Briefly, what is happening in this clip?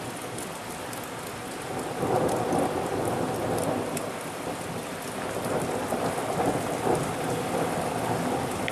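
Steady rain falling in a thunderstorm, many drops pattering, with a rumble of thunder swelling now and then underneath.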